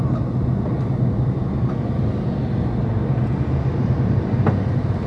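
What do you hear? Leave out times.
Steady low rumble of a car driving along a city street: engine and tyre noise.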